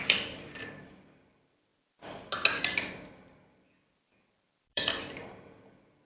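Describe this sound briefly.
Porcelain spoon clinking against small ceramic bowls as pig's-blood mixture is spooned into them, in four bouts.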